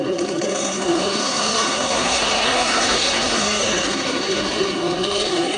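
A Ridgid power tool running steadily and working on wood, with a loud, hissing rub. It grows a little louder toward the middle and eases off near the end.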